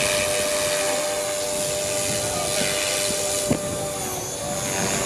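Align T-Rex 500 EFL Pro electric radio-controlled helicopter in flight, its motor and rotor giving a steady whine of several held tones. A single sharp tap comes about three and a half seconds in.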